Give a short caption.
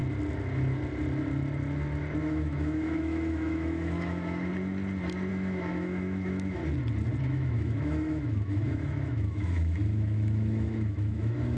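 A 1300 stock car's engine at racing speed, heard from inside the cockpit. The revs climb steadily.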